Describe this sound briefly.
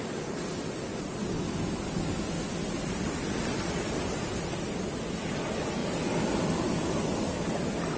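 Ocean surf breaking and washing up over a dark sand beach.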